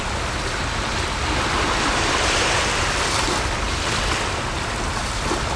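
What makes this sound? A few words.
waves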